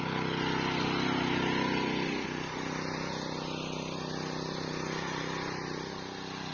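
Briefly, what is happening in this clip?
Small petrol engine of a motor cultivator (garden tiller) running under load as its rotating tines dig into the soil. The engine note holds steady but shifts pitch a few times as the load changes.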